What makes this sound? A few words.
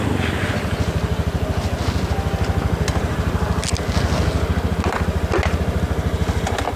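scooter engine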